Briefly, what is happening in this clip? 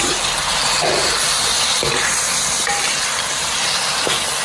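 Meat frying in oil in a wok: a steady sizzle, with a metal spatula scraping and clinking against the pan as the pieces are stirred.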